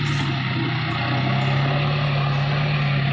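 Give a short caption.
Heavy diesel engines of a hydraulic excavator and a dump truck running at work, engine speed rising and falling with the load. Occasional sharp knocks and clanks of debris and metal.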